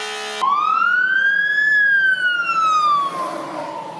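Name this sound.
fire truck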